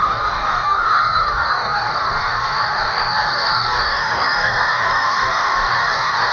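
HO scale model SD40-2 diesel locomotive running slowly: a steady engine-like sound with several whining tones that slowly rise and fall, and short bursts of noise just after the start and again near the end.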